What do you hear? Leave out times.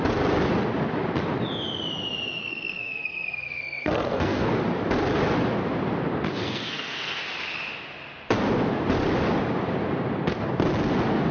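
Mascletà firecrackers going off in rapid, continuous volleys: a dense, unbroken rattle of loud bangs. Falling whistles from whistling fireworks rise above it several times.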